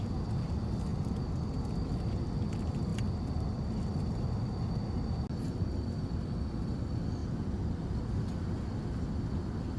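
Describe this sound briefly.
Airliner cabin noise in flight: a steady, even low rumble, with a faint steady high whine and a few light clicks.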